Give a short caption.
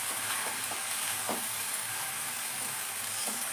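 Food sizzling steadily in a large aluminium kadai as a metal spatula stirs and scrapes it.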